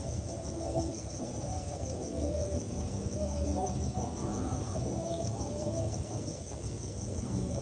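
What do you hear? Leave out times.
Crickets chirping faintly in a steady, fast, even pulse, over a low background murmur.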